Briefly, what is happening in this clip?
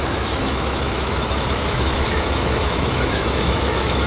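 Heavy construction-machine diesel engine running steadily under load, as for a backhoe loader digging, with three short clicks spread through.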